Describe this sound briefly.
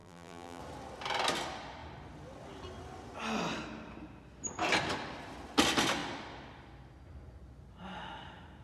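Hard, falling-pitch exhalations from exertion.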